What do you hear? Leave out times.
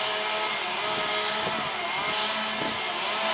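Semi-trailer truck reversing.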